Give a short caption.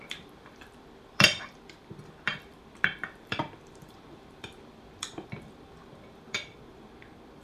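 A ceramic soup spoon and wooden chopsticks clinking and scraping against a glass food container as curry and rice are scooped up: a string of short, sharp clicks and knocks.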